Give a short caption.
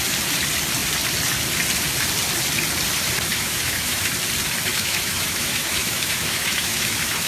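Heavy rain falling steadily, a dense hiss of drops hitting the ground, gravel and standing water.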